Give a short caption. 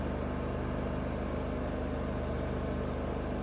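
John Deere X320 riding lawn tractor running steadily while mowing, its engine note unchanging, heard from the driver's seat.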